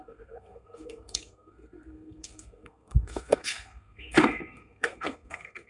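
Handling noise: irregular rustles, scrapes and knocks from a phone being moved around, with a louder cluster of knocks and a low thud in the middle. A faint steady hum sits underneath.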